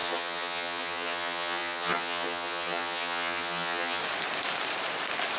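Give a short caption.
Tropical forest ambience.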